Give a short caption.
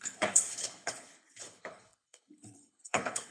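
Kitchen containers and utensils knocking and clinking against the countertop in a series of short clatters, as spice jars are picked up and set down.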